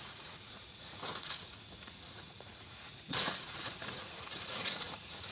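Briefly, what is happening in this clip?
Steady high-pitched night chorus of crickets.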